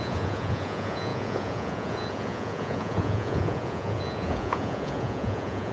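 Steady wind buffeting the microphone over waves and surf around an idling towboat, with faint short high beeps about once a second.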